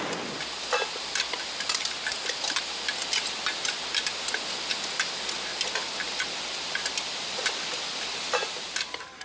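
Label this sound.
noise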